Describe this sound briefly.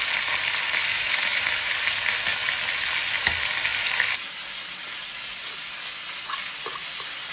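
A steady sizzling hiss as hot cooked buckwheat is stirred with a spoon in a steel pot.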